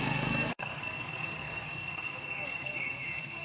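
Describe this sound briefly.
Steady high pitched drone of insects, cicadas or crickets, holding several unchanging tones, with faint short chirps repeating.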